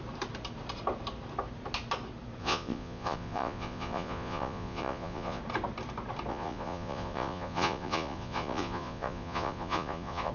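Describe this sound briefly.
Irregular plastic and metal clicks and taps as a CPU heat sink and fan is unfastened and pulled off the motherboard.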